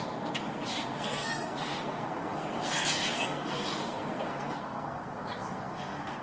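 Common grackles calling: a string of short, harsh, squeaky calls in the first half, over a steady background noise.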